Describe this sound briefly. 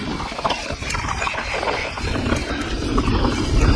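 Santa Cruz Nomad mountain bike rolling down a rough, stony trail: tyres crunching over stones and the bike rattling in quick irregular clicks, under a heavy rumble of wind on the camera microphone.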